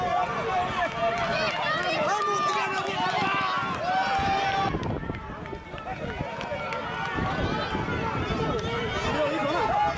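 Spectators shouting and calling out over one another as racehorses gallop along a dirt track, with the thud of hooves underneath. The shouting is loudest in the first half and eases around the middle before picking up again.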